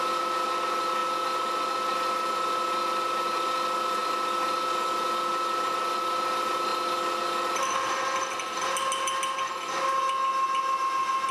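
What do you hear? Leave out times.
Milling machine spindle running steadily with a drill bit, drilling holes in a dividing plate held on a dividing head.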